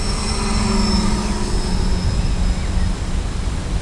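Electric motors and propellers of a small FPV RC aircraft whining over a steady hiss and rumble. The whine grows louder in the first second, then fades over the next two.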